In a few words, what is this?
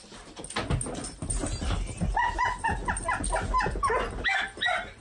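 dog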